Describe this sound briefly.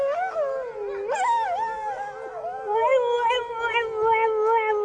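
A canine howl.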